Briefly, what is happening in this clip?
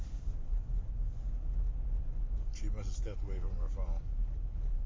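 Low road and engine rumble inside a moving car's cabin.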